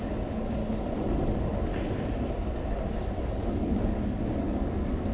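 Trek Domane 5 road bike rolling on asphalt: a steady rumble of tyres on the road mixed with rushing wind on the microphone.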